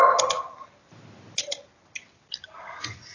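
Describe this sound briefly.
Several sharp, scattered clicks of a computer mouse.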